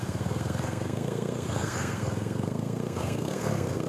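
Yamaha Mio Sporty scooter's single-cylinder four-stroke engine running through a new stainless SKR racing exhaust. It idles with a fast, even beat, then the throttle is blipped from about three seconds in, with the pitch rising and falling. The exhaust note is being tested and is judged rather mellow ('adem').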